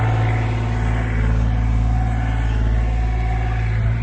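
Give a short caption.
Street traffic with a heavy vehicle's engine running close by.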